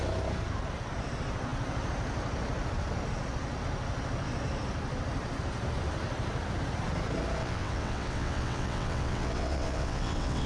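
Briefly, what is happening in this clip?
Road traffic noise from a motor scooter moving slowly through city traffic: the steady run of engines close by.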